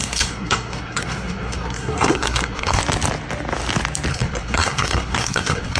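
Paper rustling and crinkling as tape-covered paper pieces are handled and slid against a paper envelope: a louder rustle right at the start, then scattered crinkles.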